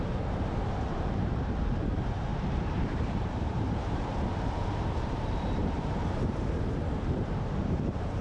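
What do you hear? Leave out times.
Steady wind buffeting the microphone of a camera riding on a moving scooter, with the scooter's engine and road noise running underneath.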